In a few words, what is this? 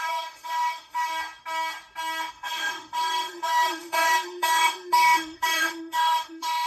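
fire alarm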